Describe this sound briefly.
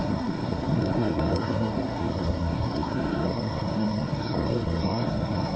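Tigercat LX870D feller buncher running steadily, heard from inside its cab as the machine works a tree on a steep slope.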